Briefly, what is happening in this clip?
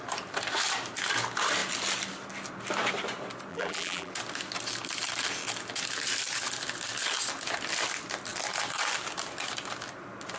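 Foil-wrapped Triple Threads card packs crinkling and crackling as they are handled, slid out of their cardboard box and torn open.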